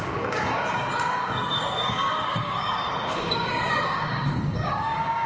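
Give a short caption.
Busy gymnasium din: many voices calling and chattering, echoing in a large hall, with balls thudding now and then on the wooden floor.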